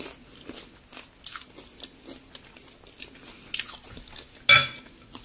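Close-up chewing and crunching of crispy food, a scatter of small mouth crackles, with one sharp, much louder crunch near the end.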